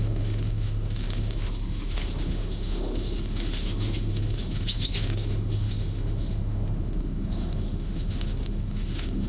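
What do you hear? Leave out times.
Dry pine needles and leaf litter crackling and rustling underfoot as the cat moves and rubs against a person's legs.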